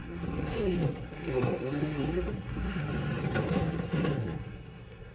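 Tata 4x4 army truck's Cummins diesel engine running as the truck crawls over rough, rutted ground, with a few sharp knocks along the way. It grows quieter near the end.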